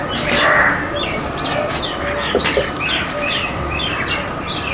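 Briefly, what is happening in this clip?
Small birds chirping.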